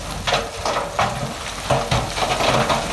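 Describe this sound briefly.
Heavy diesel earthmoving machine running under load while loose stone clatters and grinds, with many irregular sharp cracks of rock on rock.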